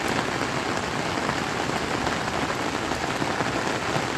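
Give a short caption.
Steady rain falling, an even continuous hiss with the odd sharper drop tick.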